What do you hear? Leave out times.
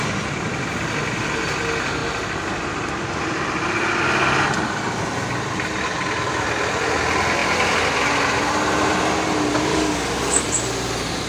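Road traffic going by, a steady rumble that swells and fades as vehicles pass.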